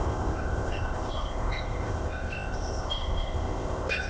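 Wind chimes ringing lightly: scattered single notes at several different pitches, each held briefly, over a steady low background hum.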